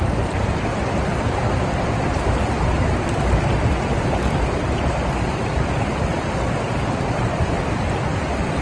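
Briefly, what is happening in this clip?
Steady rush of a rocky mountain river flowing over stones and through riffles.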